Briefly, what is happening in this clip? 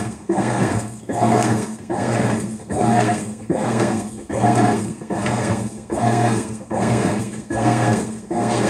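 Maytag MVWX655DW1 top-load washer agitating a load in deep sudsy water.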